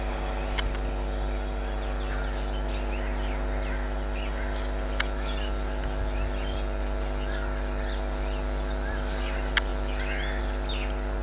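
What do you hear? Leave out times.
Birds chirping and calling over a steady low hum, with a few sharp clicks.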